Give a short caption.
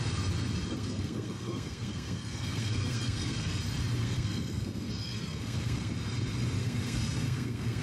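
Double-stack container train's well cars rolling past: a steady deep rumble of steel wheels on rail, with thin high whines from the wheels above it.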